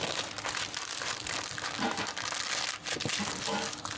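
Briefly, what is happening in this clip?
Paper sandwich wrapper crinkling and rustling as a rolled wrap is folded into it by hand, in repeated bursts.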